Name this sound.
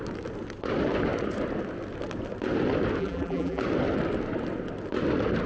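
fireworks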